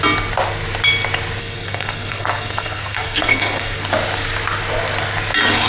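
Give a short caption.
Boondi (gram-flour batter drops) frying in hot oil in a steel kadai, with a faint sizzle, while a perforated steel ladle stirs and scoops them, scraping and clinking against the pan.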